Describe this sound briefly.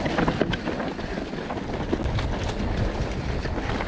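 Enduro motorcycle being ridden off-road, its engine running under heavy wind noise on the microphone.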